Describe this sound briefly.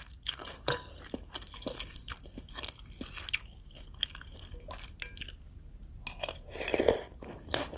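Close-miked eating sounds: slurping khanom jeen rice noodles in curry and chewing, with many irregular, sharp crunchy clicks from the mouth.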